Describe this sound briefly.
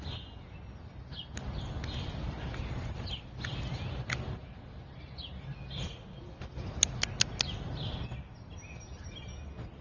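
Outdoor ambience: birds chirping here and there over a steady low background rumble.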